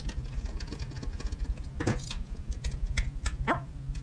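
Scattered light clicks and taps of small parts and tools handled on a tabletop as a satellite radio antenna is taken apart. There is a sharper click about two seconds in and a few more near the end.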